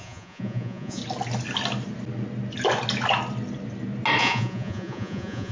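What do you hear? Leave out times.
A few knocks as the oven door is shut.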